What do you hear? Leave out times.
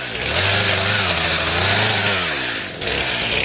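Two-stroke chainsaw idling.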